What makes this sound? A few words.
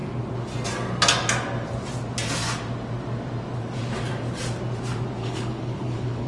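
kitchen utensils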